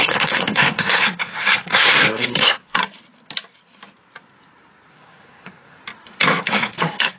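Plastic DJI Phantom top shell being bent back and forth by hand, creaking and crackling as it flexes, for about three seconds. Then a couple of sharp clicks and, near the end, a second short burst of handling noise as the stiffer carbon-fibre shell is picked up.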